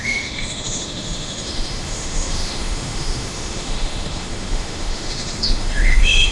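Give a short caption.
Several wild birds calling in woodland: short chirps and high, thin repeated notes coming and going over a steady faint outdoor background.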